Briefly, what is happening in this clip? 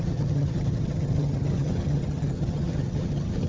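Steady drone of a light amphibious floatplane's piston engine and propeller in cruise, heard inside the cabin, with a low, even hum.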